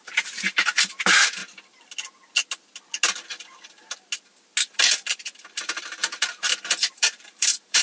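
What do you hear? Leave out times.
Scattered clicks, taps and light metallic rattles from hands handling parts inside a steel desktop PC case.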